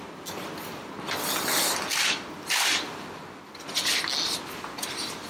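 A cloth rag being cut and handled: a few short rasping swishes between about one and two and a half seconds in, then softer rustling.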